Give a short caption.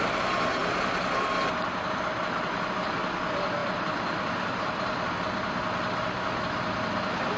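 Fire engines' diesel engines running steadily in a dense, even hum.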